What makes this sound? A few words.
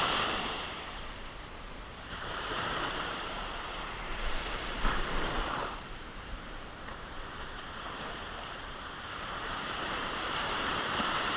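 waves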